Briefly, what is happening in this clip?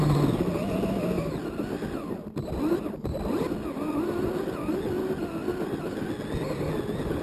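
A 1:10 scale RC car's motor and drivetrain whining close to the onboard camera as it drives over grass, with a pitch that rises and falls with the throttle over tyre and rattle noise.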